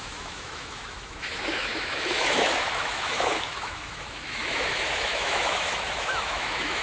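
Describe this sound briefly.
Gentle surf.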